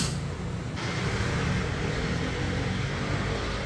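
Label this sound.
circuit breaker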